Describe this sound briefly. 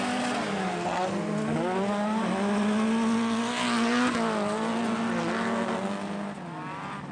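Several rallycross cars with engines of up to 1600 cc racing together on a loose-surface track. Their overlapping engine notes keep revving up and dropping back through gear changes and corners.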